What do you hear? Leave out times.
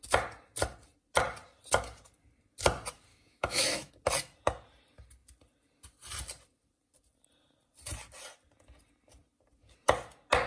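Kitchen knife chopping vegetables: uneven single chops.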